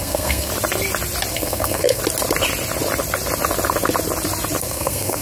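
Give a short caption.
Tamarind-water sauce with pumpkin pieces bubbling at a boil in a steel kadai: a faint, steady patter of small pops.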